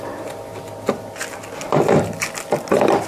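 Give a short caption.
Scattered small clicks, taps and scrapes of a screwdriver and a floor outlet box and its cover being handled and fitted into a wooden floor, with a few louder knocks and two short bouts of scraping.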